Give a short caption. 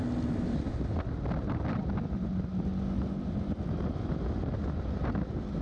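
KTM RC 390's single-cylinder engine running hard at speed, its pitch rising and falling again and again as it revs through the gears, with heavy wind noise on the microphone.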